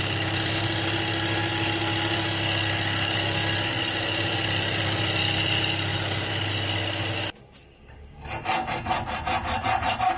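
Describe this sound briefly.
An electric drill spins a wooden handle while sandpaper is held against it, a steady motor sound.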